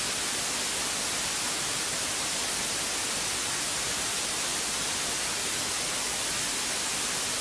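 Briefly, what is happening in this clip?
Steady, even hiss with a faint low hum underneath and no distinct events: background noise of the recording before the talk begins.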